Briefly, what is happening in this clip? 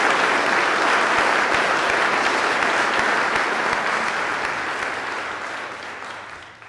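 Audience applauding steadily.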